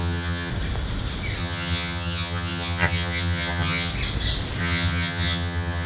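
Small birds chirping in short high notes over a low steady outdoor hum, with one sharp click about three seconds in.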